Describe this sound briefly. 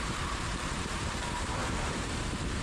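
Go-kart engine running on track, heard from a camera mounted on the kart, under a dense, steady rush of noise.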